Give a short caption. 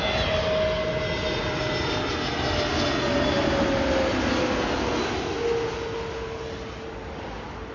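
Jet airliner engines passing low overhead on approach to land.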